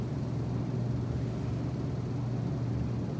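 Steady low hum with a faint even hiss, unchanging throughout: background room noise such as a running fan or ventilation.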